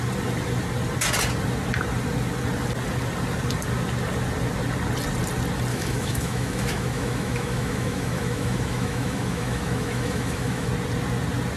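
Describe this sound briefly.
A pan of tomato soup bubbling on an electric stove over a steady low hum.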